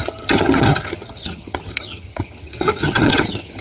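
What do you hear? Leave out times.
Hand-cranked cast-iron corn sheller stripping kernels off dried corn cobs: a dense, irregular clatter of hard kernels rattling and dropping.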